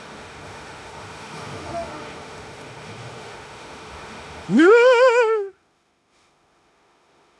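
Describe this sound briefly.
Surf washing in over a sand beach, a steady rush of water with wind on the microphone.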